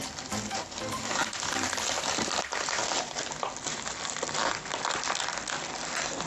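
Bubble wrap and plastic packaging being pulled and torn open by hand, with irregular crinkling and crackling.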